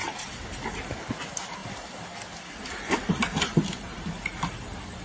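A dog's paws tapping and scrabbling as it moves about, with a quick cluster of taps about two and a half seconds in.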